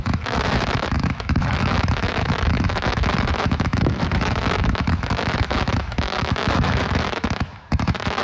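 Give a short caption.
Ground-launched fireworks going off continuously.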